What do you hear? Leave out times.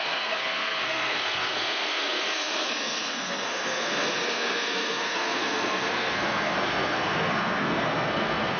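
Twin jet engines of a Boeing 777 airliner on final approach passing low overhead, loud and steady. A whine falls in pitch as it goes over.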